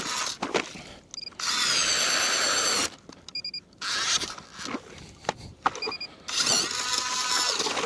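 Powered ice auger boring through lake ice: the motor whines in four bursts of about one to one and a half seconds each, pitch sagging slightly under load, with short quiet pauses and a few sharp knocks between them.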